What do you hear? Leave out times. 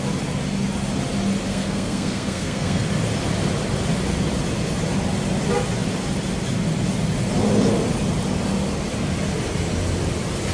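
Steady low rumble of motor vehicles running, with faint voices now and then.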